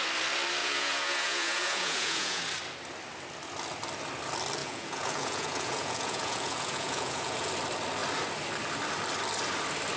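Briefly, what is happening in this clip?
Drag-race car engines running loud at the starting line: a few revs rising and falling early on, a steady engine note as the cars stage.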